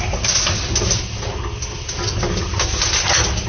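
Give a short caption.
Electric passenger lift (1 m/s, 320 kg capacity) running, with a steady low rumble from the moving car and scattered clicks and rattles.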